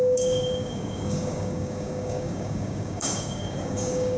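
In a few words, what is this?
tuning fork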